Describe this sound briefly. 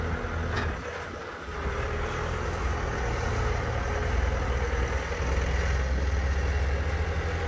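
2004 Bobcat S300 skid steer's turbo diesel engine running steadily as the machine drives and works its lift arms, the engine note swelling and dipping under load. Three brief sharp knocks stand out along the way.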